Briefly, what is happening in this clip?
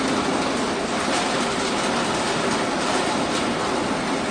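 Betel (areca) nut cutting plant running: belt-driven cutting machines, vibrating double-deck grading screens and bucket elevators make a steady, loud mechanical din with a dense clatter of rattles and clicks.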